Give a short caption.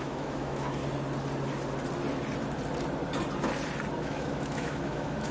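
Fried samosas being gathered off a work table and dropped into a plastic crate.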